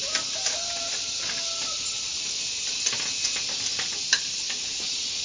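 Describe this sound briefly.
Machete splitting and shaving a thin bamboo strip.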